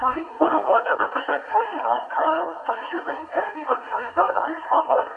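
Broadcast speech from an AM station, played through the loudspeaker of an Atwater Kent Model 9 breadboard TRF receiver. The voice sounds thin and narrow, with no bass, and talks continuously.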